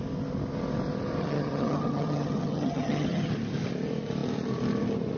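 A line of small motorcycles riding past, their engines running in a continuous, loud drone of overlapping engine notes.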